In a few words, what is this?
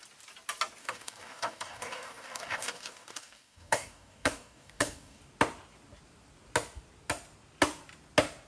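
machete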